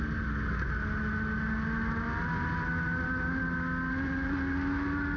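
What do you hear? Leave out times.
Legend race car's engine at race pace, heard from on board.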